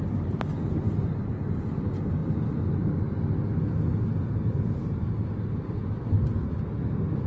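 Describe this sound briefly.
Steady low rumble of tyre, engine and wind noise heard inside a vehicle cabin cruising at highway speed.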